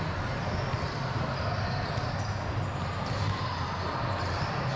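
Basketball game sounds in a gym: a ball bouncing on the court, with a steady wash of background voices and movement echoing in the large hall.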